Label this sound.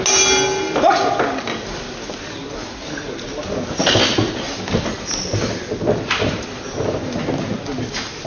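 boxing bell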